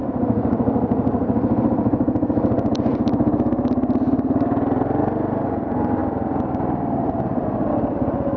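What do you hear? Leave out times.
Kawasaki KLR650's single-cylinder engine running as the bike rides slowly, its pitch rising and falling with the throttle.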